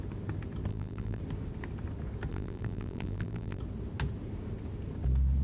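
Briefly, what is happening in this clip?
Typing on a laptop keyboard: a quick, irregular run of light key clicks.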